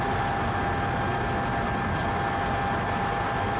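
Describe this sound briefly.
Train running through a railway tunnel: a loud, steady rumble of wheels on rails.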